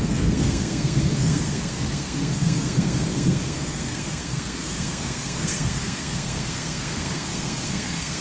Soundscapes > Nature
STORM-Samsung Galaxy Smartphone, CU Big, Wind, Rain, Thunder, Juneteenth Nicholas Judy TDC
Big wind, rain and thunderstorm composite in Juneteenth.
big, field-recording, Phone-recording, rain, rainstorm, storm, thunder, thunderstorm, weather, wind, windstorm